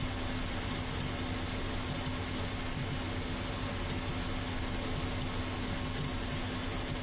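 A steady, even hum with a low tone under a hiss, unchanged throughout.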